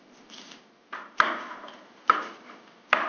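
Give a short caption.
Knife chopping on a cutting board.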